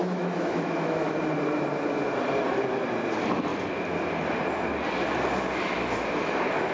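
81-717.5M metro train running slowly into a station, its motor whine falling in pitch as it slows. A high steady squeal and a few clicks sound over the running noise, with a low rumble swelling toward the end.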